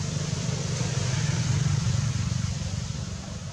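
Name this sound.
rumble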